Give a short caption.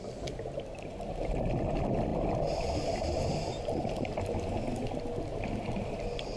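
Scuba diver breathing through a regulator underwater.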